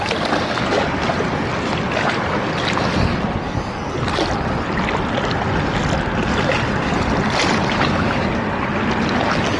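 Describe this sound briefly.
Steady wind noise on the microphone over water, with scattered faint clicks and taps as a hook is worked out of a small fish's mouth by hand.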